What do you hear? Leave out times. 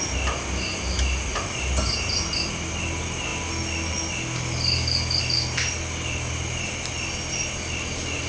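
Night insects: crickets chirping in a steady, regular rhythm.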